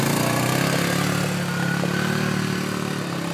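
ATV engine running at steady low revs as the quad climbs away up a rocky trail, growing gradually fainter.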